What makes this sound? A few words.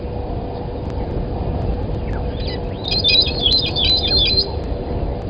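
parrot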